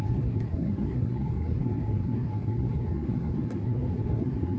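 Steady rumble of engine and airflow noise inside an airliner cabin during descent, with a thin steady whine above it.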